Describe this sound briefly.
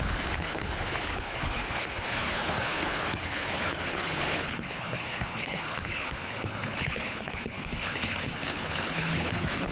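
Steady rain, with many sharp clicks of raindrops hitting the plastic bag covering the microphone.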